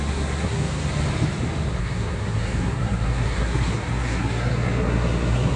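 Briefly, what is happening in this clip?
A car's engine and road noise heard from inside the cabin, a steady low drone.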